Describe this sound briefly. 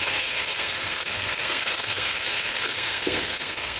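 Pork and napa cabbage sizzling in a hot cast iron wok while being stir-fried, with the spatula clicking and knocking against the wok now and then.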